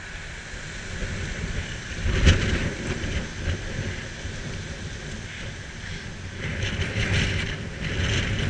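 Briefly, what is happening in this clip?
Bicycle riding over a rough dirt and grass towpath: steady tyre rumble, rattling and short knocks from bumps.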